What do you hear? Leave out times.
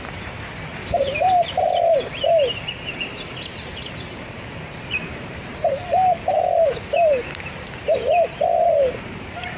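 Spotted dove cooing.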